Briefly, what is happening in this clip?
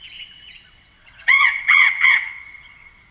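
Australian owlet-nightjar calling.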